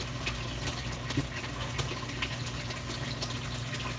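Water trickling and bubbling in a reef aquarium sump, with small faint splashes, over the steady low hum of the protein skimmer's pump.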